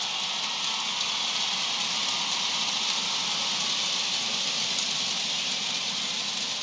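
Arena crowd applauding and cheering steadily after a badminton point, dying down abruptly near the end.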